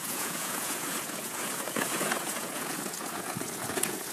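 Orange plastic sled being pulled across icy, crusted snow, scraping with a steady crackly hiss, mixed with crunching footsteps on the ice. A few sharper crunches stand out about two and four seconds in.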